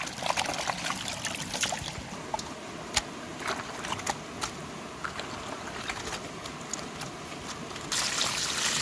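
Hands splashing and rubbing cabbage pieces in a basin of water, then a quieter stretch of scattered light knocks and taps. Near the end comes a steady stream of water pouring from above into a plastic basin of raw chicken feet.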